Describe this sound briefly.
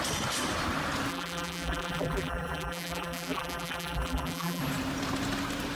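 A horse-drawn carriage rolling along a town street, its wheels on the road and the horse's hooves mixed with passing motor traffic.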